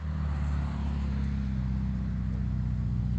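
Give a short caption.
Ferrari SF90 XX Stradale's twin-turbo V8 idling steadily, heard close behind the tailpipes.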